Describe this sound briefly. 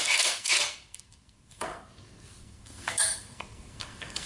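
Cordless power driver with a socket extension spinning bolts out of an engine side cover in short whirs.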